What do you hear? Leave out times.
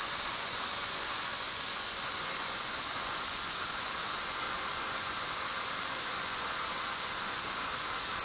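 Angle grinder with a small disc running at speed, a loud steady high-pitched whine, while grinding down the edge of a metal sewing-machine ring. The whine dips slightly in pitch a couple of times as the disc meets the metal.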